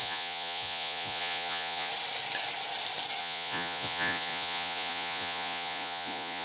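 Onion paste sizzling steadily in hot oil with cumin seeds in a kadai, stirred with a spatula that gives a few soft knocks against the pan about halfway through.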